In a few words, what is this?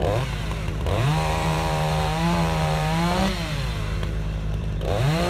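chainsaw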